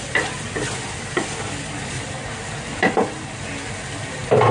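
Spatula scraping and knocking against a wok while stir-frying a sizzling sardine, onion and chilli mixture. Several short sharp scrapes, two close together about three seconds in and a longer, louder one near the end, over a steady sizzle.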